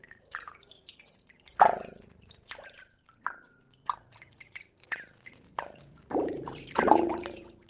Largentière, France - Strange pipe
Pipes are always my favourite objects in underground mines. You can manipulate it whatever you want, it will do different sounds everytime. That's why since a year now, I'm especially researching mining pipes. This one is fun, like many other. It's a vertical pipe, buried in the ground. At the bottom, there's water. I put microphones inside the pipe (about one meter) and I'm droping very small gravels.
Pipes are all my life ;-)